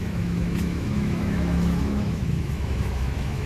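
A motor vehicle engine running nearby over a steady low rumble; its hum is loudest in the first half and fades out a little past the middle.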